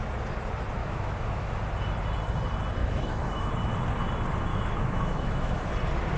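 Steady low outdoor rumble, with a faint thin high tone coming and going.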